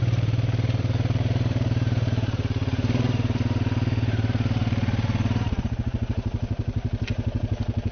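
Honda Rubicon 520 ATV's single-cylinder engine running steadily, then dropping to a slower idle about five and a half seconds in.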